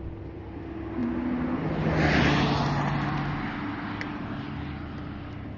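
A car passing by on the road, its tyre and engine noise swelling to a peak about two seconds in, then fading away.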